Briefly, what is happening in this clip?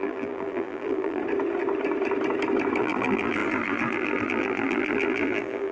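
Sewing machine stitching with a fast, even needle clatter over a steady hum.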